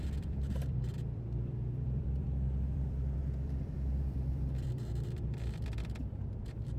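Jeep engine running at low speed while crawling over rocks, a steady low rumble heard from inside the cab, with scattered knocks and rattles as the body jolts over the rough ground.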